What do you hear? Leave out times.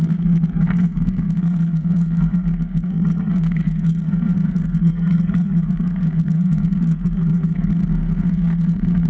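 Runners of a Super DN ice boat sliding fast over clear lake ice, carried through the wooden hull as a loud, steady low hum with a rushing hiss over it.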